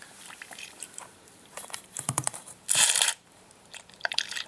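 Plastic sucker bottle drawing water, sand and fine gold out of a gold centrifuge's bowl rings as it is squeezed and released: crackling plastic and slurping, with clusters of clicks and one short, loud burst of noise about three seconds in.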